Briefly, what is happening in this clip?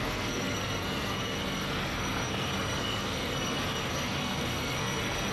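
Loud, steady machinery din of a container ship's engine room, an unbroken hum.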